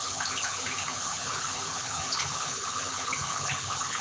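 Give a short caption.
Water dripping and trickling into a steel bowl as soaked urad dal vadas are pressed out by hand, with scattered small drips and splashes over a faint steady hiss.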